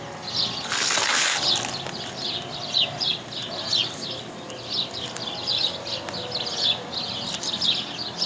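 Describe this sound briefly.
Dense, continuous chatter of many small birds chirping.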